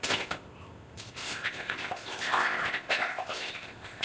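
Small plastic toys clattering and rustling against each other as a hand rummages through a pile of them, getting busier about a second in.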